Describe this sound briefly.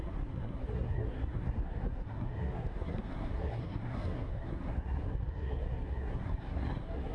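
Suzuki Boulevard cruiser motorcycle running steadily at road speed, with heavy wind rushing over the microphone.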